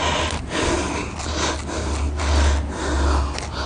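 A cut strip of grass sod pulled up by hand, its roots tearing and the grass rustling softly in several swells.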